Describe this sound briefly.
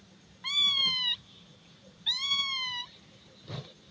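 Tabby kitten meowing.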